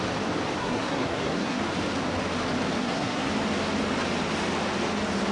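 Outboard motors of a Contender center-console boat running at speed: a steady engine drone under the rush of the hull and wake through the water.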